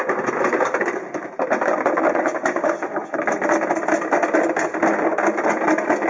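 Plastic tub being shaken hard, its paper entry slips rattling and rustling rapidly inside, with a brief pause about a second in.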